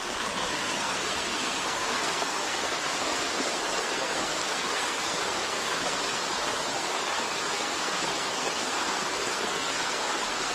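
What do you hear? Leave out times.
Small rocky mountain stream rushing over a low bedrock ledge into a pool: a steady, even rush of water.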